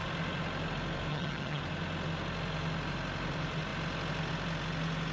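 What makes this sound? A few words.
tractor engine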